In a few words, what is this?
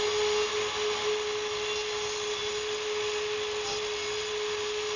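mitre saw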